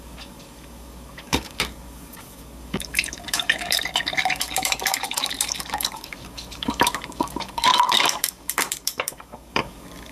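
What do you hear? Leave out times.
Almond milk poured from a carton into a tall glass.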